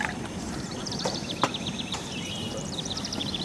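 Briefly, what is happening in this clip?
Outdoor background with a steady low murmur and birds chirping.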